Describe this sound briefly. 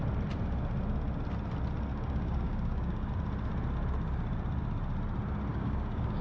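Steady low rumble of highway traffic crossing the bridge overhead.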